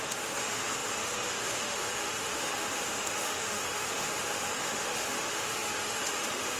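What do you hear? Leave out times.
Drilling rig's engine running steadily at idle, with a few faint clicks over it.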